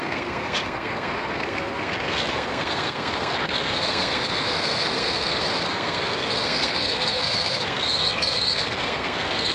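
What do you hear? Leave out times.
Car driving along an asphalt road: steady tyre and engine noise.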